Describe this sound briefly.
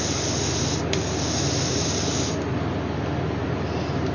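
Airbrush spraying paint in on-off bursts of hiss.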